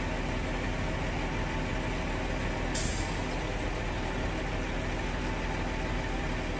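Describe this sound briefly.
Car transporter truck's diesel engine running steadily at idle while the trailer's hydraulics move the upper deck.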